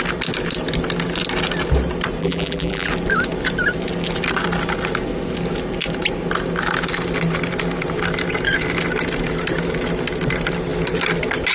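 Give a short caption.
Scattered small clicks and taps of hands working on a wooden toy kitchen's panels and fittings.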